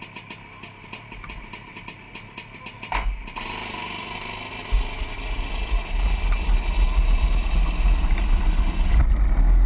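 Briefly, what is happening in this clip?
Two-stroke racing kart engine heard from an onboard camera.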